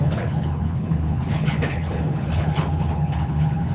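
Forge furnace and workshop machinery running with a steady low hum and a faint steady whine, with scattered light clinks of steel tongs against hot steel blanks.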